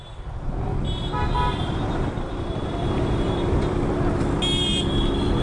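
Steady engine and wind noise from riding a Yamaha R15 V3 motorcycle in slow traffic, with two short vehicle horn toots, about a second in and again near the end.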